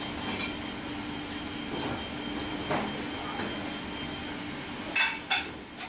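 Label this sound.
kitchenware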